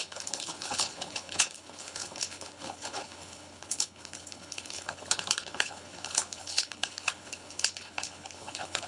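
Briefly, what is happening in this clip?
Doll-box packaging being handled: cardboard and plastic crinkling with a quick, irregular run of sharp clicks and ticks as the doll is worked loose from the ties holding it to the box.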